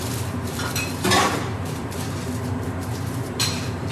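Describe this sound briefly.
Aluminium stockpot lid and its foil seal being handled as the pot is sealed for steam cooking: four or five sharp metal clinks and taps.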